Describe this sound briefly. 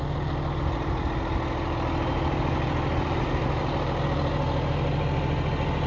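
Cummins diesel engine of a Freightliner Century truck idling steadily with an even low hum.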